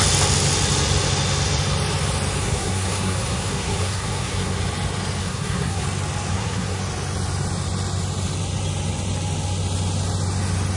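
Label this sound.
combine harvester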